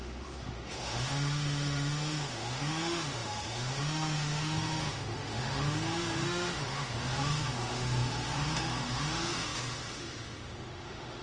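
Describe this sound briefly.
Chainsaw cutting into a ketapang kencana trunk high in the tree, its engine note rising and falling over and over as the throttle works through the cut.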